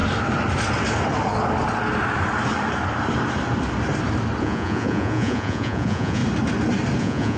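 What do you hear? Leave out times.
Freight train cars rolling past close below: a steady rumble of steel wheels on rail with clickety-clack over the rail joints.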